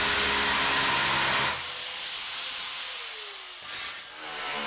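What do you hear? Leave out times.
Makita electric metal shear running and cutting through sheet metal.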